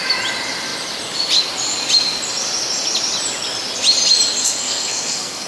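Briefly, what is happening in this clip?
Songbirds chirping and trilling, many short overlapping calls throughout.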